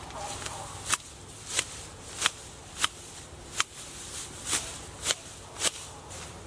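Hand shears snipping through grass, about nine sharp snips a little over half a second apart.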